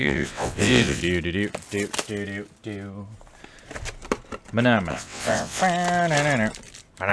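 A man sings wordless 'do do do' syllables over the crinkling and tearing of plastic shrink wrap being pulled off a booster box. The singing breaks off about halfway through, then starts again.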